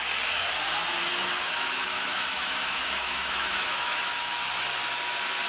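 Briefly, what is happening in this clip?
Electric dual-action polisher with a foam pad on car paint.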